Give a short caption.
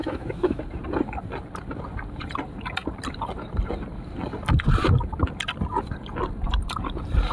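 Close, wet chewing and lip-smacking of juicy sour fruit, a dense run of small irregular clicks and squelches with a few heavier bites.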